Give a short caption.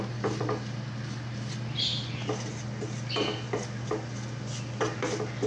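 Wooden spatula scraping and knocking against a stainless steel pan while stirring a crumbly flour-and-butter roux for béchamel: irregular clicks and taps with short high squeaks. A steady low hum runs underneath.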